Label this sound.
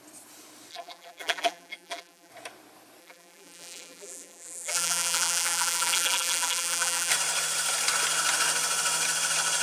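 electric motor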